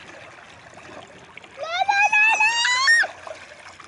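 A child's high-pitched squeal, rising slightly, lasting about a second and a half from about two seconds in, over soft splashing of river water.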